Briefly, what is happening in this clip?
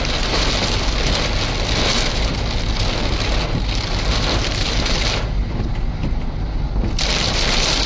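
Steady rushing road and wind noise of a car on the move, heaviest in the low rumble.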